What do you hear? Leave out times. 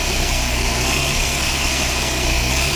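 Rebuilt, turbocharged four-cylinder engine of a Volvo 360 GLT idling steadily on one of its first runs.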